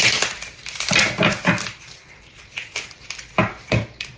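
Tarot cards handled by hand: a handful of short, separate rustles and soft slaps as the deck is shuffled and cards are laid down on the table.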